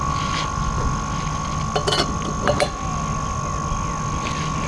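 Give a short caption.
A stainless steel kettle being handled.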